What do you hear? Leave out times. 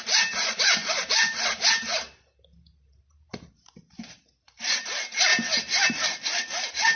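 Hand hacksaw cutting through the plastic case of a motorcycle battery, in runs of rapid back-and-forth strokes broken by several short pauses.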